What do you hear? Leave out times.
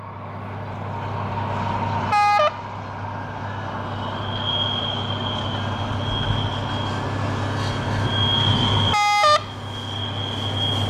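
ÖBB class 2143 diesel-hydraulic locomotive working hard as it hauls a passenger train past.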